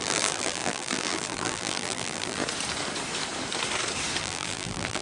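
Steady rushing, scraping hiss of a person sliding fast on their backside down a packed snow slope, mixed with wind rushing over the microphone from the speed.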